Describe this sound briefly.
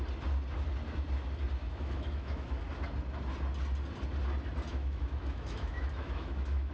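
Empty log wagons of a freight train rolling over a rail bridge: a steady low rumble with continual clicking and clacking of the wheels on the rails.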